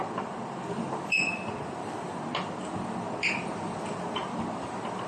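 A few light clicks and taps of wire and tool against a circuit breaker's terminals and the metal panel box as a red wire is fitted in. The sharpest, about a second in, has a brief metallic ring; the others are fainter and spaced about a second apart.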